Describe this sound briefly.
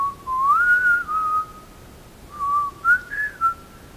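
A person whistling a slow, wandering tune of short notes that slide up and down in pitch.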